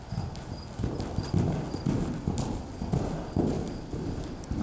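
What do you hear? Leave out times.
Hoofbeats of a paint horse moving loose on the dirt footing of an indoor arena.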